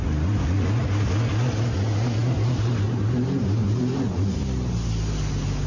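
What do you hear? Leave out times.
Sea-Doo personal watercraft's engine running under way, with water rushing past the hull.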